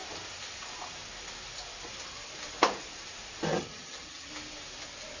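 Kohlrabi and potato pieces sizzling as they fry in oil in a steel wok on a gas burner. Two sharp clinks cut through the steady hiss, the louder one about two and a half seconds in and another about a second later.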